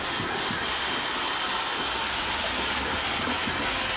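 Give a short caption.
Street traffic noise: a vehicle passing in the street.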